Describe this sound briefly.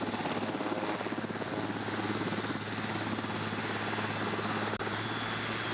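Sikorsky HH-3F Pelican helicopter running on the ground with its twin turbine engines and main rotor turning. It makes a steady loud rush with a low hum and a thin high turbine whine over it.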